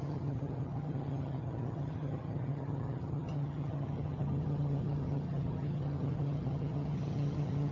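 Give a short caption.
A steady low engine drone.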